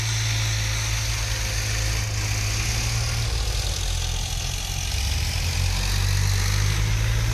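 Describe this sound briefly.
Massey Ferguson 241 DI Maha Shakti tractor's three-cylinder diesel engine running steadily while pulling a tined cultivator through ploughed soil.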